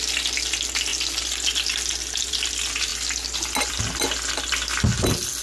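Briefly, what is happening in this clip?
Hot oil sizzling steadily as food fries, broken by a few sharp knocks.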